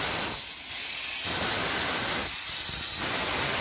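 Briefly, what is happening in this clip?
Gresley Pacific steam locomotive letting off steam: a steady hiss.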